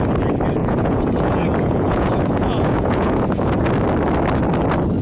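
Wind buffeting the phone's microphone: a steady, loud low rumble that covers most other sound.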